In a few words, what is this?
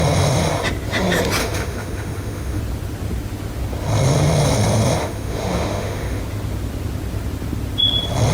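person snoring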